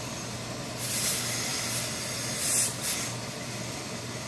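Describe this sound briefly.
Hose-fed industrial steam iron pressing wool suit trousers.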